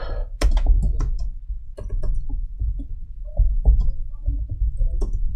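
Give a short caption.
Irregular clicks of a computer mouse and keyboard being worked at a desk, over a low steady hum.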